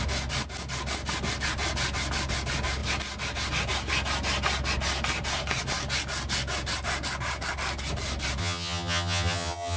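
A strip of sandpaper is worked rapidly back and forth around a wooden hammer handle, shoe-shine style, in an even scratchy rhythm of about five strokes a second. The strokes stop near the end.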